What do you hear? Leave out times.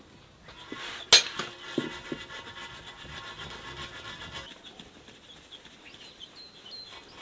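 Flour being sifted through a round sieve.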